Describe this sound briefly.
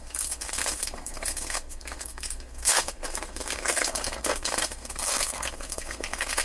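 Foil wrapper of a baseball-card pack being crinkled and torn open by hand.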